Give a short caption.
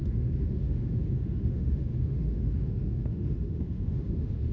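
Boeing 777-300ER's GE90 engines and airflow heard inside the cabin through takeoff and lift-off, a loud steady low rumble.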